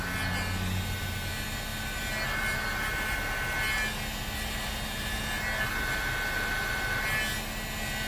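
Electric heat gun running steadily while heating hard plastic: a steady motor whine over a rush of blown air.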